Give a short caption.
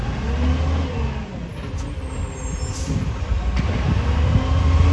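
Iveco side-loader garbage truck working along the kerb.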